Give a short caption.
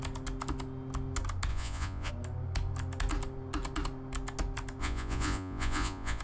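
Typing on a HAVIT HV-KB395L low-profile mechanical keyboard with Kailh PG1350 blue clicky switches.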